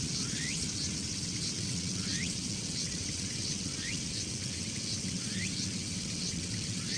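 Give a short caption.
Insects buzzing steadily at a high pitch.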